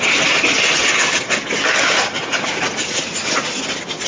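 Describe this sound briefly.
Paper takeout bag and food wrappers crinkling and rustling as food is unpacked.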